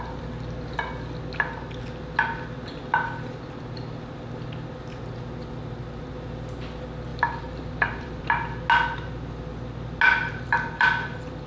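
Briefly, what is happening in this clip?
Wooden spoon scraping and tapping on a ceramic plate, gathering up the last of the sauce: irregular short clinks that ring briefly, coming in clusters with quieter pauses between.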